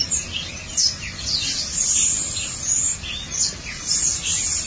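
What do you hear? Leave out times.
Birds calling: many short, high chirps and whistles.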